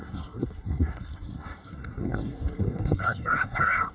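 Footsteps crunching along a dirt levee road while walking, with low rumble from wind on the microphone, as small birds chirp repeatedly in the background. A brief high-pitched voice comes in near the end.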